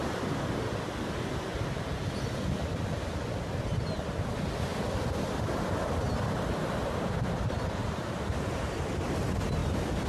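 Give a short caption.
Ocean surf: small waves breaking and foam washing up the beach, a steady rushing wash that swells and eases gently.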